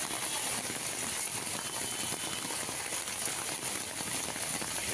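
Heavy rain falling and traffic driving through a flooded street: a steady, loud hiss of rain and water with vehicle engines beneath it.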